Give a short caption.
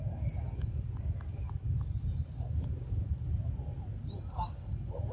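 Forest ambience.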